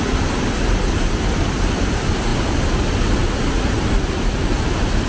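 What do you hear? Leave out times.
Mountain stream rushing over a small waterfall.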